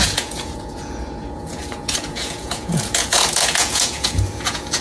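Plastic film on a foam tray of ground beef crinkling under fingers picking at it to open the pack, in scattered runs of quick crackles that are busiest from about three to four and a half seconds in, over a faint steady hum.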